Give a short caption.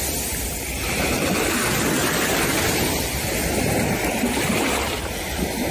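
Small waves washing in and drawing back over a sandy shore in shallow water.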